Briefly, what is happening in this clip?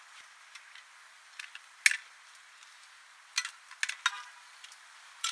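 Metal serving spoon clinking and scraping against a ceramic plate as food is spooned onto it.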